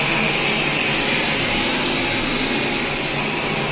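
Steady hiss of steam pouring from a steam-bath generator's outlet into a steam room.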